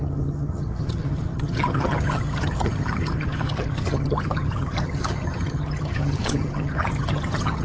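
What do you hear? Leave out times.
Angler handling a rod and spinning reel in a fishing kayak: many small clicks and taps from the reel and gear over a steady low rumble.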